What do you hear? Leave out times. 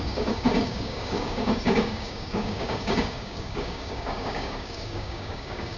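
Tobu 50000 series electric train running, heard from inside the carriage.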